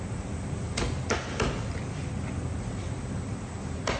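Knife chopping through raw chicken pieces: three sharp chops in quick succession about a second in, then a fourth near the end.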